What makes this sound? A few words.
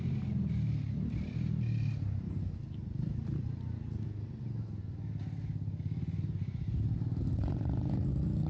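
vehicle engine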